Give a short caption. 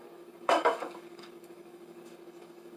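Metal muffin pans and a utensil clanking as batter is about to be spooned in.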